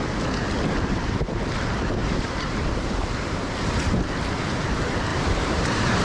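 Steep class 5 creek whitewater rushing steadily around a kayak, with the paddle blades splashing through the water.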